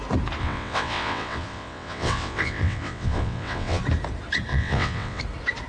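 Badminton rally: a string of sharp racket strikes on the shuttlecock, with players' footsteps thudding on the court and a few short shoe squeaks.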